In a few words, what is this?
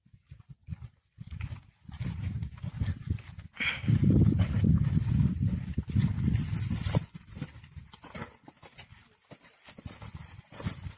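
footsteps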